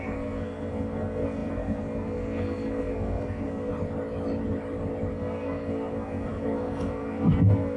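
A steady background hum with an even hiss under it, then two short low thumps near the end, the second one the loudest.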